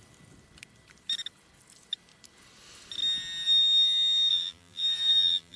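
Handheld metal-detecting pinpointer probed in a wet hole: one short high beep about a second in, then from about halfway a loud, continuous high-pitched tone, broken twice briefly, which means the probe is right on a metal target. A low rustle of soil handling sits underneath.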